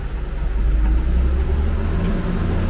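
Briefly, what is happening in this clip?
Excavator engine running with a steady low drone.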